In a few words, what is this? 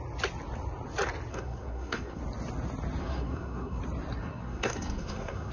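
ice breaking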